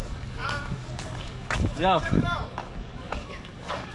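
Footsteps on brick paving as someone walks, with short non-word vocal sounds from a person about half a second and two seconds in, over steady outdoor background noise.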